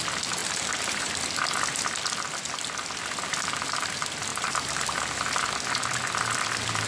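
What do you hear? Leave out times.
Water falling steadily onto leaves, soil and a shade net in a dense patter of fine drops.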